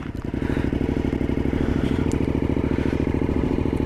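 Motorcycle engine pulling away and running at low, steady speed across rough grass, getting louder over the first second and then holding even.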